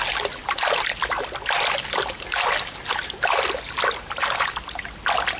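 Creek water trickling and sloshing in short irregular splashes, about one or two a second, as a dog is held and bathed in a stream pool.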